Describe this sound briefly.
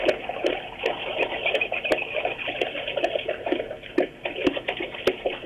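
Brown bear eating near the microphone: wet chewing and lip-smacking with dense crunching and crackling throughout.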